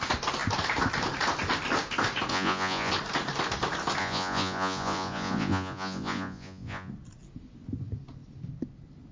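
Audience applauding: dense clapping that dies away about six and a half seconds in, leaving faint room noise with a few scattered knocks.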